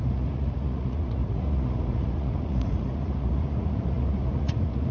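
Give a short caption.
Steady low drone of a pickup truck's engine and road noise heard inside the cab while cruising at about 60 mph, the engine turning near 2,000 rpm.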